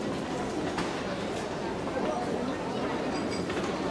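Original Orenstein & Koppel escalator running under a rider, a steady mechanical running noise from the moving steps with a few faint clicks.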